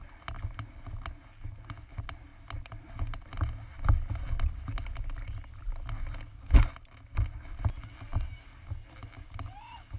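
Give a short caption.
Uneven low rumble of wind and movement noise on a body-mounted GoPro action camera, with a few sharp knocks.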